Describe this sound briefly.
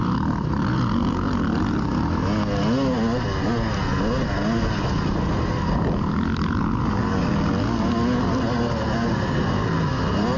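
Several motocross bikes' engines revving up and down together as they race, their pitches overlapping, rising and falling without a break.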